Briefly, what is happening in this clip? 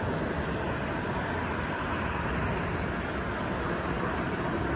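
Steady tyre and engine noise of dense multi-lane highway traffic heard from an overpass.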